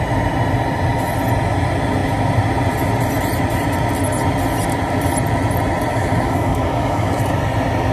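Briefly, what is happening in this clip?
Steady mechanical hum and rumble with several faint steady tones, as from a fan or motor running without change.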